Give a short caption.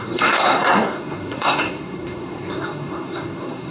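Copper alembic column clinking and knocking against the copper pot as it is worked loose and lifted off.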